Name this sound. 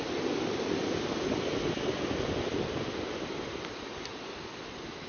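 ocean surf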